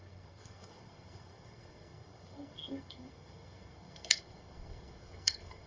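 Poultry shears cutting through a raw chicken's ribs and skin along the backbone: faint crunching snips, with two sharp clicks of the blades near the end.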